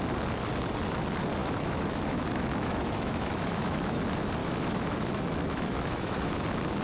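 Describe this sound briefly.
Weight-shift microlight trike in cruising flight: a steady rush of wind over the microphone mixed with the drone of its pusher engine and propeller.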